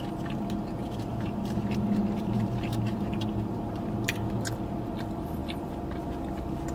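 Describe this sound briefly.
A person eating a burrito bowl by hand and chewing close to the microphone, with wet mouth clicks and small smacks scattered throughout. A steady low hum runs underneath.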